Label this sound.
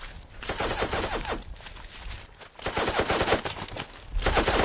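machine gun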